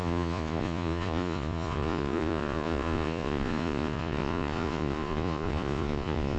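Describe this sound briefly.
The nose-suspended (tsurikake) traction motors of Izuhakone Railway's Kode 165 electric car give a gear whine that climbs in pitch again and again as the car accelerates away, hauling a 5000-series EMU. Wheels clatter over rail joints and points underneath.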